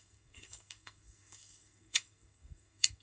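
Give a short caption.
A long-handled shovel digging and turning straw-covered soil: irregular scrapes, cuts and crunches of the blade going into the earth.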